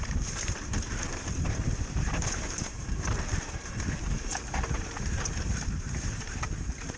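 Wind buffeting the microphone of a mountain bike's onboard camera on a downhill run, with the tyres on loose dry dirt and the bike rattling in many sharp clicks and knocks over the rough trail.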